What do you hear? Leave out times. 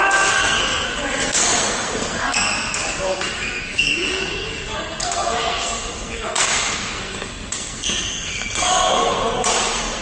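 Badminton rackets striking a shuttlecock in a rally, sharp hits at irregular intervals.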